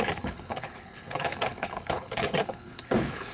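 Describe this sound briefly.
Clicks, taps and knocks as a Husqvarna 55 chainsaw is handled with its engine off. Its plastic and metal parts clatter in uneven clusters.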